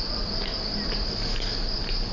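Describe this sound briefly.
A steady, high, shimmering buzz of insects calling in the forest.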